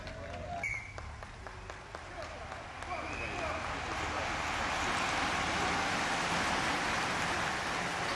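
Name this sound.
siren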